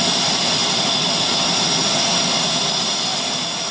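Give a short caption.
Jet turbine engines running on the flight line: a steady, high-pitched whine over a loud hiss.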